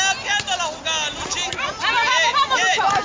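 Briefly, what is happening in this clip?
Several spectators' voices talking and calling out over one another, with a background of crowd chatter.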